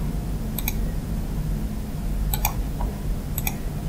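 Computer mouse clicking: about four faint, sharp clicks spaced unevenly, over a faint low room hum.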